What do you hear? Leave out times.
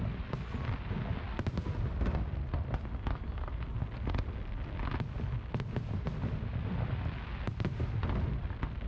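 Aerial fireworks display: shells firing and bursting in a dense, continuous barrage of sharp bangs, over a steady low rumble.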